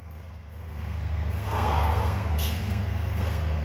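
A steady low hum that rises in level over the first second and a half, with a faint murmur about two seconds in and a brief click a little later.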